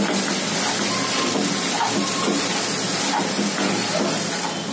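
Poha (flattened rice) being stirred in a hot nonstick kadhai with a slotted spatula: a steady low sizzle from the frying tempering, with scattered scrapes and taps of the spatula against the pan.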